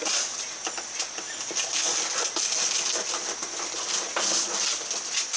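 Cardboard shipping box being opened by hand: irregular crackles, scrapes and snaps of packing tape and cardboard being cut and pulled, over a steady high-pitched drone.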